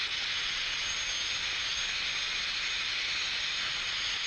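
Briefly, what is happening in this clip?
RAF search-and-rescue helicopter running up on the pad: a steady engine whine over rushing rotor and engine noise, the whine rising slightly in pitch.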